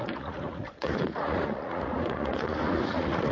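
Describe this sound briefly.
Kayak paddle strokes splashing in the river, with a few sharp knocks of paddle on hull.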